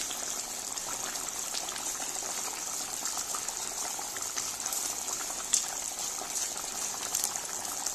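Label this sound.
simmering curry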